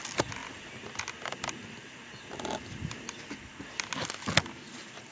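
Footsteps through grass with scattered light clicks, knocks and rustles, bunched near the start and again around four seconds in.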